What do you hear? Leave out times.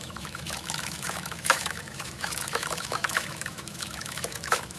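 Hands swishing and squeezing gritty red dirt in a tub of muddy water: water trickling and sloshing, with many small sharp splashes.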